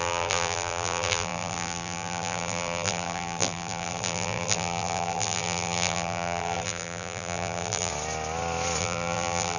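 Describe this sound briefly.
Backpack brush cutter's two-stroke engine running at high revs while it cuts brush and ferns, its pitch wavering up and down continually as the blade meets the growth.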